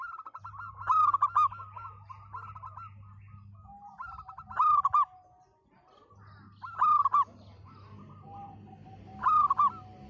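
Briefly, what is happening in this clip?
Zebra dove (perkutut) cooing.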